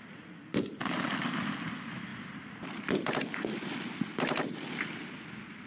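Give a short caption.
Rifle fire: about a dozen sharp shots in irregular singles and quick pairs, each with a short echo trailing it.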